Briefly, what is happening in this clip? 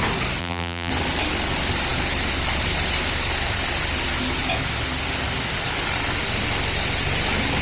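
Steady hiss of background noise throughout, with a few faint clinks of spoons and forks against plates.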